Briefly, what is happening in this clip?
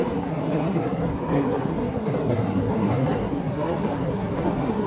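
Freight train passing close by on elevated track: a steady rumble with a rapid clickety-clack of wheels over rail joints and a few brief high wheel squeals.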